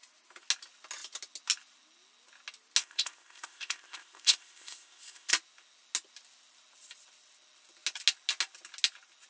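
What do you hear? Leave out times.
Kitchen handling sounds played fast: a wooden rolling pin knocking and rolling on a floured stone worktop while tortilla dough is rolled out, with a frying pan and spatula clattering, heard as quick scattered clicks and knocks.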